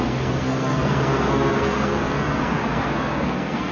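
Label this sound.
vehicle engine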